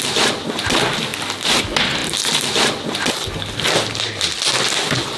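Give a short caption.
Stiff homemade slime being squeezed and stretched by hand, giving an irregular run of crackling and popping clicks; the slime is hard from too much activator.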